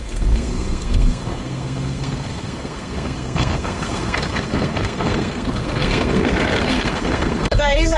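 Street traffic and wind on the microphone: a steady low rumble, louder for a moment about half a second in, with a wider rushing noise that swells through the second half.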